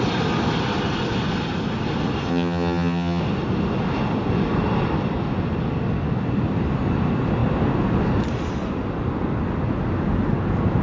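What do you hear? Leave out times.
Jet airliners on final approach.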